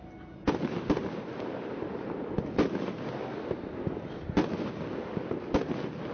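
A 200-gram 12-shot consumer fireworks cake (Pyro King Party Animal) firing: five loud sharp bangs at uneven gaps of one to two seconds, with a fainter pop among them, over a steady rushing noise.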